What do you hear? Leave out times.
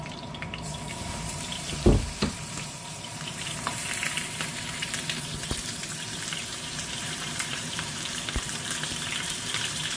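Beef short ribs searing in hot oil in a frying pan.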